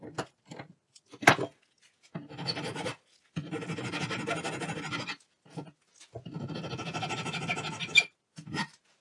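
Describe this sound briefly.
Hand file stroking back and forth across a small aluminum part clamped in a bench vise.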